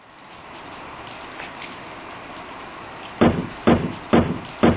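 Steady rain hiss, then four sharp knocks on a wooden door about half a second apart, struck with a pipe wrench.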